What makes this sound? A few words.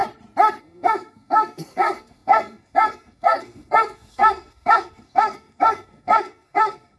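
dog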